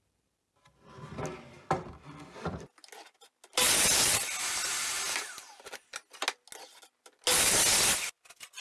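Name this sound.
miter saw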